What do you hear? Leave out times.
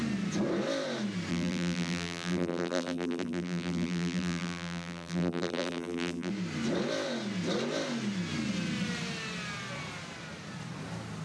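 Mercedes-Benz SLS AMG's 6.2-litre V8 with an Akrapovic exhaust, revved in quick blips: three runs of several sharp rises and falls in engine pitch.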